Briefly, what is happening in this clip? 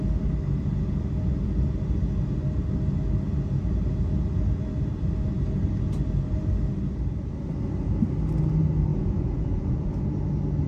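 Steady rumble of an airliner cabin, engine and air noise with no break.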